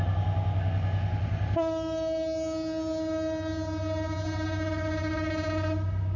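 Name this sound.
train horn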